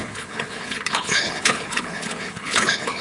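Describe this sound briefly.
Metal hand tools clinking and scraping against the engine's oil pump and oil pickup as their bolts are undone: a string of irregular light clicks and knocks.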